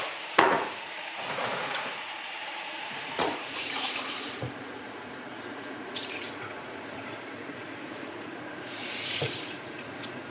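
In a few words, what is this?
water tap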